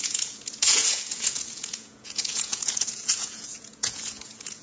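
Foil trading-card pack wrapper and cards being handled: a run of irregular crinkles and rustles as a pack is opened and the cards are shuffled through by hand.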